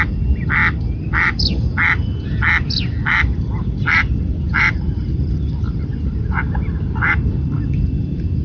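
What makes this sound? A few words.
duck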